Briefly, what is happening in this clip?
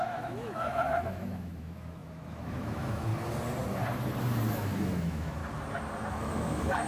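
Race cars running past on a street circuit, their engines rising and falling in pitch several times as they go by, over a steady background of voices.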